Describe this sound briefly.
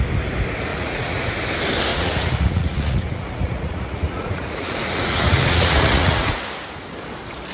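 Small waves breaking and washing up a sandy beach, the rush swelling and fading in surges, with wind rumbling on the microphone.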